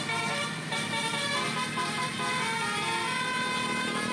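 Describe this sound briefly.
A bus's Basuri 'telolet' multi-tone air horn playing a tune: a run of loud, changing horn notes, several pitches sounding together.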